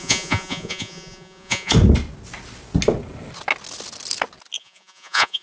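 A string of short workshop handling sounds from the rusted drill's metal parts: scattered clicks and knocks, with a heavier clunk about two seconds in and another a second later. Around four seconds in comes a brief spray-can hiss of paint going onto the parts, and sharp metal clicks near the end.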